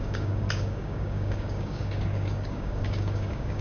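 Computer keyboard typing: scattered, irregular keystroke clicks over a steady low hum.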